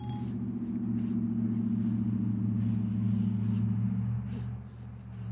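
A motor vehicle's engine running steadily with a low hum, fading away over the last second or so.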